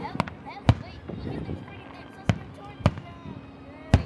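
Aerial fireworks shells bursting overhead: about five sharp bangs at uneven intervals, three close together in the first second, then two more a little past halfway. Crowd voices chatter between the bangs.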